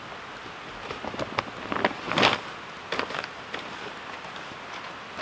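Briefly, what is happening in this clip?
Scattered knocks, thumps and clatters of a pickup truck being loaded.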